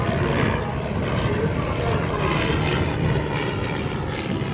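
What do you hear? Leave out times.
De Havilland Tiger Moth biplane's propeller engine running.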